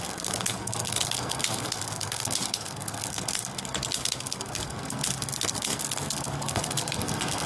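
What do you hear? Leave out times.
Wood fire burning in a stainless steel box wood stove, crackling with frequent, irregular sharp pops.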